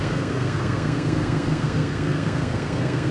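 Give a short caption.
Steady rumble of road traffic as outdoor background noise.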